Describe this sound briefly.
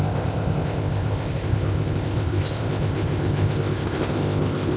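Class 37 diesel-electric locomotive passing close by, its English Electric V12 diesel engine running loud and steady.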